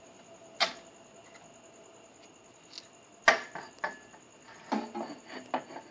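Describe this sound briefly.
Knocks and clatter of an aluminium top-mount intercooler being lifted off a turbocharged engine.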